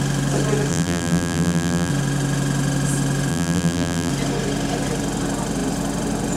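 Single-deck bus's diesel engine running steadily, heard from inside the passenger cabin as an even, deep droning hum over a low, rapid pulse; the bus's exhaust is burst.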